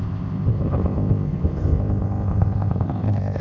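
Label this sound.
truck engine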